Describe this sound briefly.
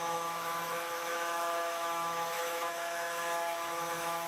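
Router spindle on a Torchmate Routermate CNC table running steadily while it cuts wet Three Rivers stone.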